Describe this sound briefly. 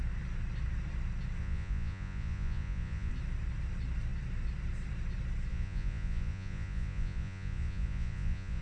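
City bus engine idling, a steady low rumble heard from inside the bus while it stands at a junction.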